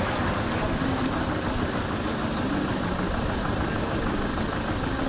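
An engine running steadily, its pitch shifting slightly, over a loud, steady rushing noise.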